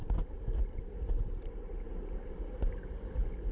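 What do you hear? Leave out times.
A mountain stream heard from underwater: a muffled, low rush of flowing water.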